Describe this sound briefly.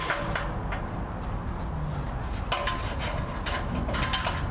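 Irregular metal clanks and knocks of forcible-entry hand tools striking and working a padlock, a few with a brief ringing note, over the steady low noise of an engine running.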